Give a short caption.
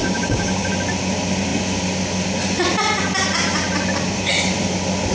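Wooden pestle pounding inside a stainless steel pot.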